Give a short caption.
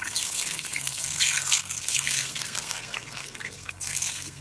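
Water running from a hose into a metal basin while skinned snake meat is washed by hand, with splashing and squelching strokes.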